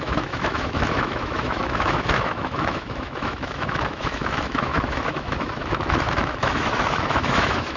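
Electric multiple-unit local train running at speed: a steady rumble with a clatter of wheels on the rails, and rain falling.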